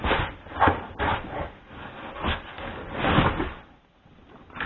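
Foam packing rubbing and scraping against an aluminium printer frame as the frame is worked loose and lifted out of its box, in irregular bursts with a short lull about four seconds in.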